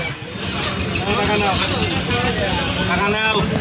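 People talking, over a steady low pulsing rumble of an idling engine.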